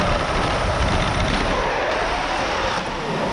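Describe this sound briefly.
Electric motors of an FRC competition robot whining, the pitch rising and falling as the robot speeds up and slows, over steady mechanical noise of the drivetrain, picked up by a camera mounted on the robot.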